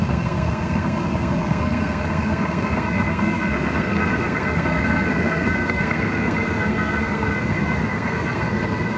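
Model Class 57 diesel locomotive running past with its train: a steady diesel-engine drone over a continuous low rumble of wheels on the track.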